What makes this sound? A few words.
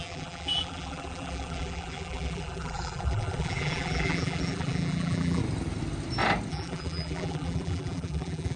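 truck engine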